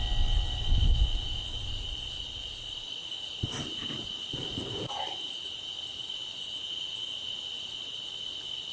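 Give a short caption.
Insects trilling steadily in one unbroken high-pitched drone.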